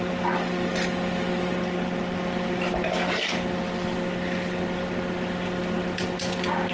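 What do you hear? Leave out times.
Two metal teaspoons scraping cake batter off one another and clinking now and then as the batter is spooned into paper muffin cases.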